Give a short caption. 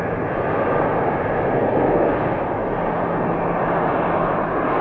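Jet engines of a Skymark Airlines Boeing 737-800 running at high power as it rolls along the runway, a loud rushing noise with a steady low drone underneath.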